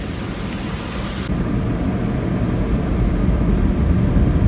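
Automatic car-wash machinery running, heard from inside the car: a steady rushing noise with a deep rumble that grows louder.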